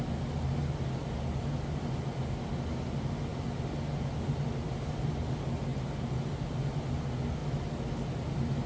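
Steady low mechanical hum with a few constant low tones and a faint hiss above it, unchanging throughout.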